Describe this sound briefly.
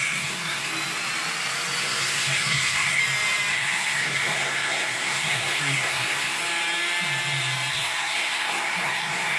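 Handheld electric polisher with a foam pad running steadily, buffing polish into a car's painted wing after dent repair.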